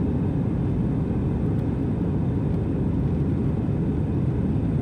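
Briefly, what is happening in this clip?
An Airbus A320 on its takeoff roll, heard from inside the cabin. The engines are at takeoff power and the wheels rumble on the runway, making a steady, loud, deep noise.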